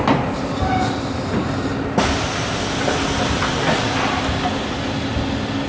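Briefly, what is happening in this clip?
Automated car-assembly rig lowering a car body onto its engine, drive shaft and suspension: a steady machine hum.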